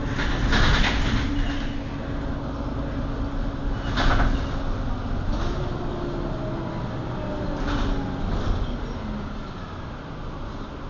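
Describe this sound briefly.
Mercedes-Benz Citaro city bus with its engine idling steadily.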